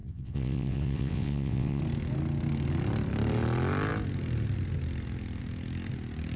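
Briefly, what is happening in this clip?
ATV engine running hard and revving, its pitch rising and falling repeatedly as the quad pushes through a deep mud rut.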